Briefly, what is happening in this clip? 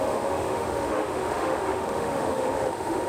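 Yamaha YZR-M1 MotoGP bike's inline-four engine running steadily.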